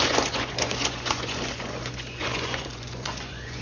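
Plastic packaging crinkling as it is handled, likely shredded cheese being taken from its bag. The crinkling is dense for the first two seconds or so, then thins out and fades.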